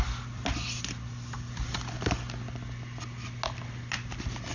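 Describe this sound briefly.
Scattered light clicks and rattles of a USB charging cable being unplugged and a different cable plugged into the charger and tablet, over a faint steady hum.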